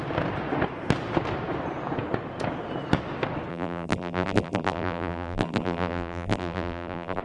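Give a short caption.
Aerial fireworks shells bursting in quick succession.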